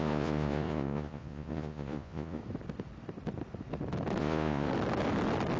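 Wind buffeting the microphone, loud and rumbling. It eases for about three seconds starting about a second in, then comes back full.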